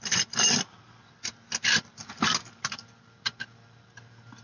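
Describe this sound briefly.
Light metallic clicks and clinks, irregular and scattered, from small bolts and metal parts being handled by gloved hands at a car's A/C compressor during a clutch coil fitting, with a few brief rustling scrapes.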